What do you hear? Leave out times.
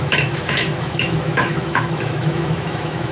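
Close-miked eating sounds: scattered clicks and smacks of chewing fried chicken wings.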